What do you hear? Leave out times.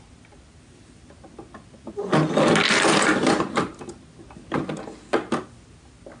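Automatic bowling pinsetter running a cycle.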